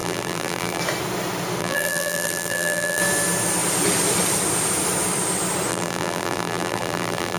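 MBTA Blue Line 0600-series subway train at the platform, running with a steady hum. About one and a half seconds in, a high-pitched warning signal sounds in two short parts with a hiss of air, and the train then pulls out.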